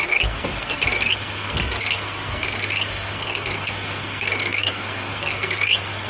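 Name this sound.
squeak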